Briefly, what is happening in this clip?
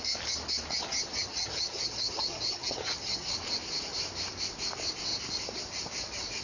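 Insects singing in the trees.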